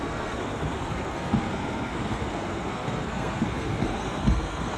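Steady rush of Spearfish Creek's water flowing over rocks, with a couple of soft low thumps about one and four seconds in.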